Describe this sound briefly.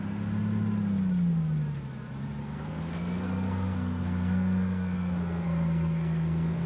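Engine of a British Army tracked engineer vehicle carrying a pipe-fascine bundle as it drives, the engine note rising and falling repeatedly as it is revved and eased off.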